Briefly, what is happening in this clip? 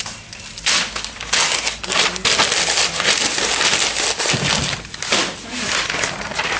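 Newspaper rustling and crinkling as it is handled and wrapped around a coil of paper firecrackers, with many quick clicks and taps throughout.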